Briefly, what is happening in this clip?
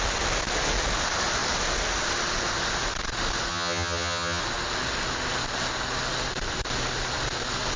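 Wind rushing over the onboard camera microphone of an RC T-28 plane in flight, with the hum of its E-flite Power 10 brushless motor and three-blade propeller shifting in pitch with the throttle.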